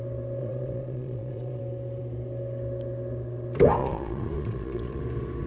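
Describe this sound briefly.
BEcom BE-HYM 75 fork mixer running with an empty bowl: a steady motor hum with a whir that pulses at a regular rate as the fork and bowl turn.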